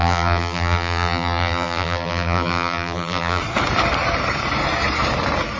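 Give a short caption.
Radio-controlled toy car driving over stone paving slabs: its small plastic wheels and electric motor rattling and whirring steadily, over a continuous noisy rush with a few light clicks.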